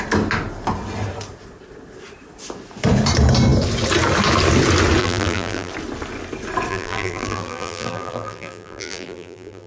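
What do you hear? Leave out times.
Kitchen work at a tiled counter.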